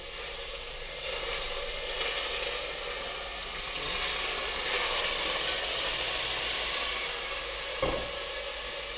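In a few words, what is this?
frying food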